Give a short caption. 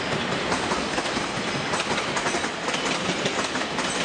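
KiHa 48 diesel railcar train running past slowly along a station track, its engines running and its wheels clacking over the rail joints. A thin high squeal rides over it through most of the passing.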